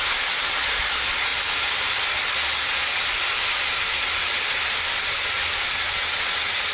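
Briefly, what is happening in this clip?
Minced meat and sliced onions sizzling in a frying pan: a steady hiss.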